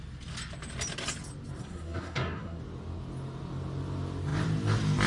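A low engine hum from a nearby running vehicle, growing louder about two-thirds of the way in, with small clicks and rustles as a wire is handled and fastened to a fuel-tank float sender's terminal.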